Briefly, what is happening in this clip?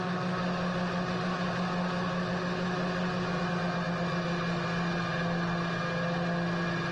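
The airboat's two 3D-printed ducted fans, each driven by a 2200 kV brushless motor, running at speed with a steady hum over the rush of water past the hull.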